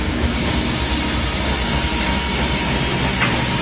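Steady mechanical rumble and hum of workshop machinery running, with one brief faint tick about three and a half seconds in.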